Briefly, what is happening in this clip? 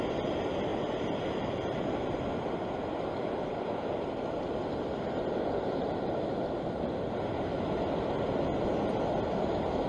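Ocean surf washing over a rock ledge: a steady rushing wash that swells and eases slightly.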